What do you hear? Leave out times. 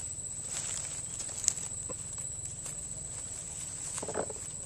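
Light rustling and knocks of dry sugarcane leaves and cut cane stalks being picked up and stepped on, over a steady high insect drone.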